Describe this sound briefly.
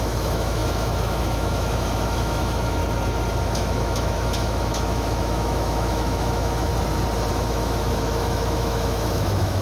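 Large tractor-driven wheat thresher running steadily under load as wheat straw is fed in, together with the MF 260 tractor's diesel engine driving it: a loud, continuous mechanical drone with a low hum and a steady whine.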